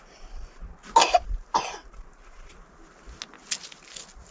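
A person coughing in short separate bursts, several times, the two loudest coughs a little over a second in.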